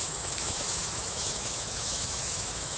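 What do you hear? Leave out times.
A steady, high insect chorus, crickets or similar, chirring without a break.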